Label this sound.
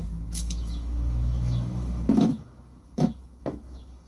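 gold pan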